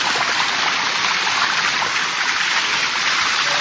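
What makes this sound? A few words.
waterfall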